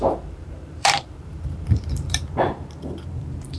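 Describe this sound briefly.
Plastic spoon stirring and scraping through clear slime packed with small hard colourful pieces on a plastic plate: irregular sharp clicks and taps as the pieces knock against each other, the spoon and the plate, a few much louder than the rest.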